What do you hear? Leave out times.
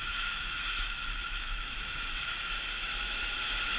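Skis sliding fast over hard-packed snow, a steady hiss with a high whine in it, while wind rumbles on the microphone. It grows steadily louder as speed builds.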